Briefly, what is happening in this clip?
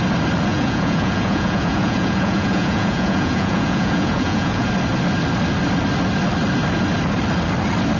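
Cabin noise of a Boeing 787-8 slowing down on the runway after landing.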